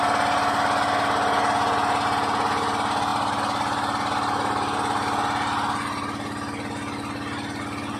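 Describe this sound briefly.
Small wooden tour boat's engine running steadily.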